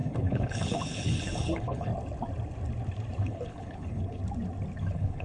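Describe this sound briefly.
Scuba diver breathing through a regulator underwater.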